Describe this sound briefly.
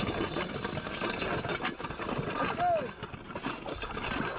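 A sled loaded with weight plates dragged across loose gravel, scraping loudly and continuously.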